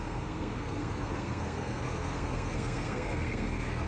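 City street ambience: a steady low rumble of road traffic, growing a little louder toward the end.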